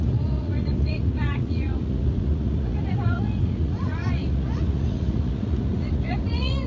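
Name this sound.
car wash dryer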